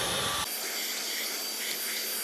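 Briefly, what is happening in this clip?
Dyson V11 cordless stick vacuum running with a small brush attachment.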